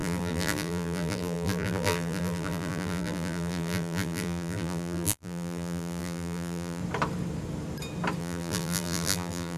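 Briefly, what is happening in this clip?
Scattered small clicks and clinks of metal and plastic parts being handled and seated as a carburetor and its plastic air cleaner base are fitted back onto a small engine, over a steady low background hum.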